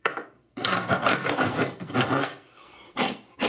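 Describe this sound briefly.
Coarse hand file rasping back and forth inside a screw hole in a wooden vise jaw liner, enlarging the hole so the vise screw can pass through.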